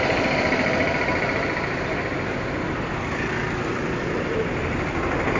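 Motorcycle engine idling steadily with a fine, even firing rhythm, under a dense wash of street noise.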